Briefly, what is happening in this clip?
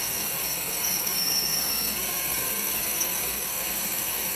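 Air-driven high-speed dental drill handpiece running with a steady high whine and hiss as it pierces the thin maple wall of a vase.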